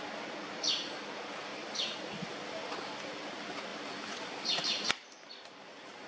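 Steady outdoor background hiss with a few short, high chirps, and a single sharp click near the end.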